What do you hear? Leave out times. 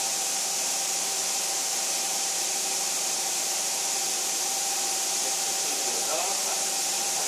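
Vertical machining center running: a steady whirring hiss with a constant mid-pitched whine.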